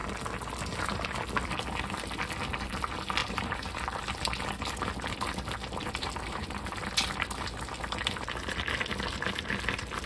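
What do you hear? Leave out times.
Pork and leeks simmering in their own released juices in an enamelled cast-iron pot, bubbling steadily.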